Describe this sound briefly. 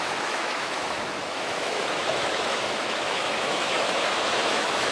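Ocean waves and surf rushing, with wind noise on the microphone.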